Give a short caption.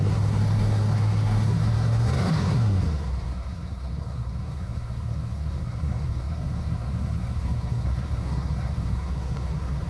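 Cold start of a 1969 Chevrolet Corvette's carbureted 350 cubic-inch small-block V8 breathing through Sanderson headers.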